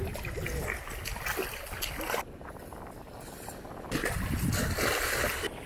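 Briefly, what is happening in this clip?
Wind gusting on the microphone over shallow river water splashing around a wading man's legs.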